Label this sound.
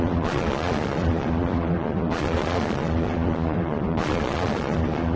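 rushing noise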